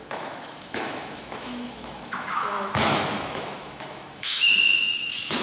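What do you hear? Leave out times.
Skipping rope striking a hard sports-hall floor and trainers landing, in irregular hits during a freestyle jump-rope routine.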